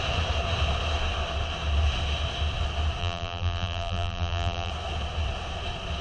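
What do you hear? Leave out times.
Motorcycle riding at a steady cruising speed, with its engine running under a heavy, fluctuating rush of wind over the microphone.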